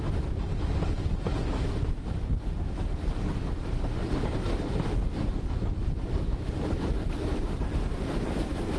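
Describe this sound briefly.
Passenger coaches of a steam-hauled heritage train running along the line, a steady loud rumble of wheels on rails with frequent clicks, heard from an open carriage window.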